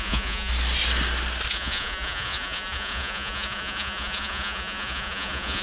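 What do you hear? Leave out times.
Gloved hands handling a laptop LCD panel and its plastic lid cover.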